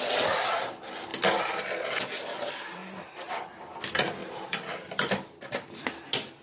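Fingerboard being ridden on a countertop and wooden ledge: a short rolling scrape about half a second in, then a run of sharp wooden clicks and clacks as the deck is popped, lands and knocks against the edge.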